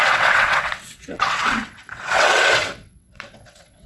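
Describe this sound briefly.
Small clear glass crystals rattling and clinking against each other and the wooden box they are poured and shaken into.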